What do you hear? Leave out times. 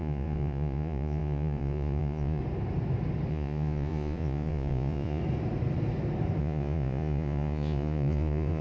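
Car driving, heard from inside the cabin: a steady low rumble of engine and tyres on the road.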